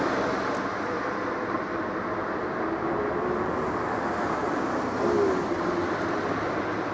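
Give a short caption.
Road traffic: a motor vehicle running close by, its steady hum rising slightly in pitch.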